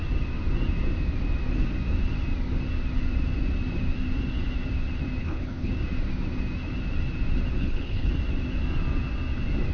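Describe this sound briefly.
Keikyu 1500 series electric commuter car, a VVVF retrofit with a Toyo IGBT inverter, running along the line, heard from inside the passenger car. A steady low rumble of wheels on rail, with a steady high whine that wavers slightly in pitch.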